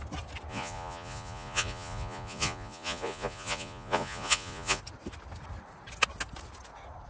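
Irregular light clicks and metal taps as parts and pliers are handled against a pickup's rear leaf spring and axle while fitting an air-spring suspension kit.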